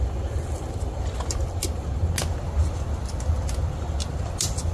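Scattered sharp clicks of a Litefighter 1 tent's mesh body being clipped onto its poles, the loudest a little before four and a half seconds in, over a low steady rumble.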